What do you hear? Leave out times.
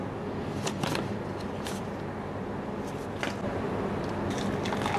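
Scattered small clicks and rustles of a tea packet and cup being handled.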